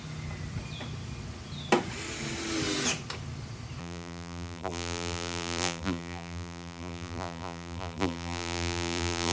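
Cordless electric screwdriver whirring in three short runs of about a second each, driving screws back into the plastic housing of an air fryer, with several sharp clicks and knocks in between.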